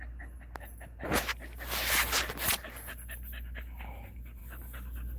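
Scottish terrier panting, in short breathy bursts and then a quick faint rhythm of breaths, with one sharp click a little before two and a half seconds in.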